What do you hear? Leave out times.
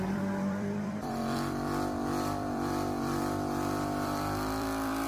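Drag-racing car engine at high revs, its pitch rising slowly as the car pulls away from the line.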